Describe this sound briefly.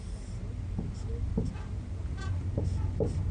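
A pen drawing on an interactive whiteboard.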